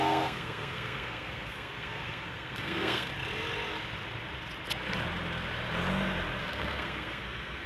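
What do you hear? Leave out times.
Engines of vehicles crawling in a traffic jam, a steady low rumble.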